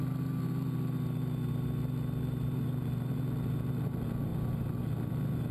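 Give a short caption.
Multicopter's electric motors and propellers running at close range, a loud, steady whine made of several tones. The pitch rises and dips briefly a couple of times as the throttle changes.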